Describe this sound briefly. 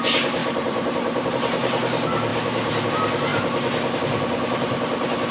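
Pressure washer running, its pump humming steadily with a fast pulsing beat while the water jet hisses against the engine bay.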